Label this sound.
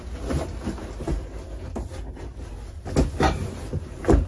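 carry bag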